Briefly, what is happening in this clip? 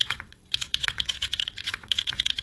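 Fast, continuous typing on a custom 60% mechanical keyboard with lubed Novelkeys Nolives linear switches, an aluminium plate and GMK ABS keycaps, broken by a few brief pauses.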